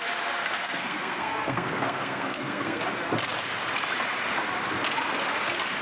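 Ice hockey game in play: a steady din of rink noise with scattered sharp clacks of sticks and puck, and a heavier thud about three seconds in.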